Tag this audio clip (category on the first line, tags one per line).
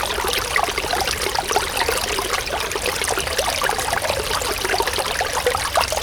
Soundscapes > Nature
field-recording
foley
gentle
outdoor
soundscape
stream